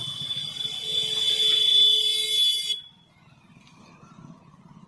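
Electric warning buzzer of a railway level-crossing gate sounding as one steady, shrill, high-pitched tone while the boom barrier comes down, signalling that the gate is closing for a train. It cuts off suddenly about three seconds in, leaving only faint motorcycle engines.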